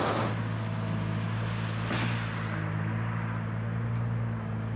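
A steady rushing noise cuts off about half a second in, giving way to a small excavator's diesel engine running steadily, with a single sharp click about two seconds in.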